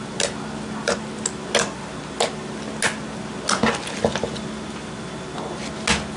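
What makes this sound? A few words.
slime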